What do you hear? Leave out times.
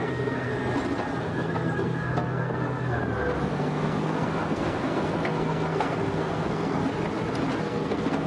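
Caterpillar D8R crawler bulldozer working in snow: its diesel engine running steadily under load, the engine note stepping up and down a couple of times, with the clanking and squeaking of its steel tracks over it.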